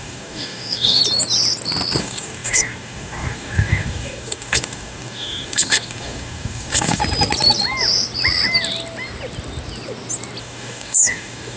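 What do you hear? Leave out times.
Birds calling.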